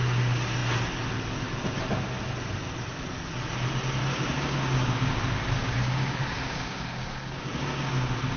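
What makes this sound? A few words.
car engine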